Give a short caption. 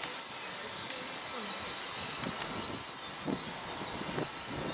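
GWR Intercity Express Train running slowly into the platform.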